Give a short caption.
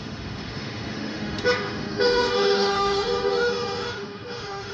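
A compressed-air gun blasts through a Suzuki Alto carburetor to blow out water and petrol.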